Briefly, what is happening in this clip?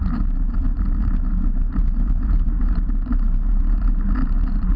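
Wind buffeting the microphone of a camera on a moving road bike's handlebars: a loud, steady low rumble.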